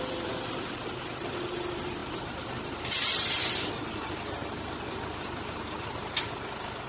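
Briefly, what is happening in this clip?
Narrow-gauge tourist train running along the line: a steady rumble and hum from the train.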